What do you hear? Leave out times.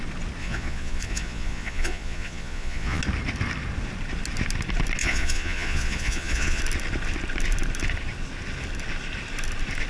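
Mountain bike rolling down a dirt and gravel trail: tyres crunching over the ground, with scattered clicks and rattles from the bike and a steady wind rumble on the bike-mounted microphone.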